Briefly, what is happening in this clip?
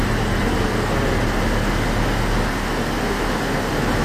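Steady hum and whir of an Aoimori Railway 701 series electric train standing at the platform.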